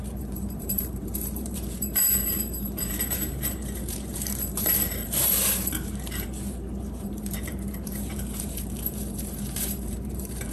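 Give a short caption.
Thin metal bangles clinking and jingling against each other as they are handled and tied into sets. The clinks are scattered and soft, and the sharpest one.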